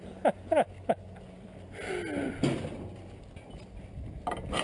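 Sharp metal clanks and rattles from steel pipe livestock gates: four quick knocks in the first second, then two more near the end as the gate latch is handled.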